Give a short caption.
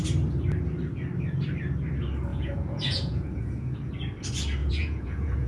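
Birds chirping in many short, quick calls over a steady low rumble.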